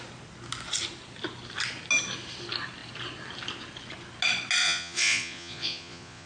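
Cutlery clinking and scraping against a plate during a meal: scattered light taps, with a few louder ringing clinks about four and a half to five seconds in.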